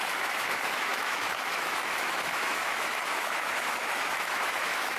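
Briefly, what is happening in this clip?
Audience applauding steadily.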